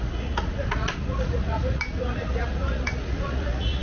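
Busy street ambience: a steady low traffic rumble and background voices, with about five sharp, irregular ticks of metal utensils at the street-food cart.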